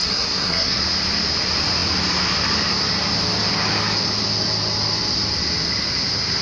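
Diesel truck engine idling: a steady low rumble with a constant hum, swelling slightly around the middle.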